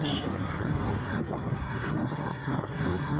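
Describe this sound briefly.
Steady rush of wind and road noise from a moving vehicle, with the engines of nearby motorcycles and cars running alongside in light traffic.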